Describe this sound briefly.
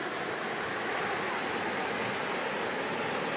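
Ocean surf.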